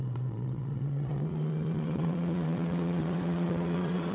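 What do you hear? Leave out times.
Snowmobile engine speeding up.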